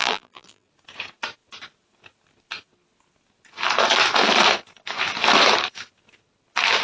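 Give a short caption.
Plastic packaging crinkling and rustling as hands handle and open a plastic courier bag, in irregular stretches broken by short silent gaps.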